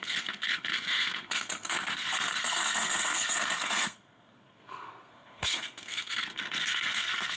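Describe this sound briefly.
High-voltage arc from a homemade flyback transformer with a voltage doubler.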